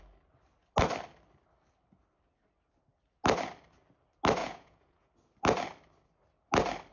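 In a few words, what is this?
pistol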